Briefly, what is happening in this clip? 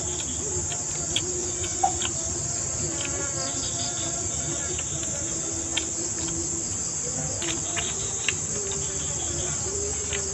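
Steady, unbroken high-pitched trilling of an insect chorus.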